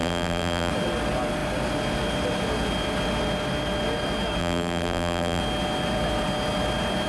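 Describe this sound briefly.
Fire engines' motors and pumps running steadily at high speed: a loud, constant rushing noise with a steady high whine over it.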